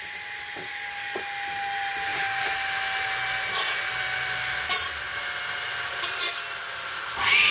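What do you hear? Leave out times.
Compound mitre saw making an angled crosscut through a 5x1 planed timber brace.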